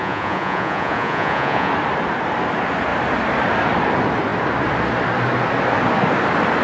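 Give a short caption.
Steady city road traffic: the noise of cars passing along the street.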